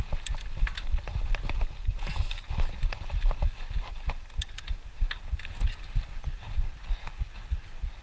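Mountain bike descending a rough dirt singletrack, heard through an action camera worn by the rider: constant irregular low thudding from trail bumps and wind on the microphone, with frequent sharp clicks and rattles from the bike.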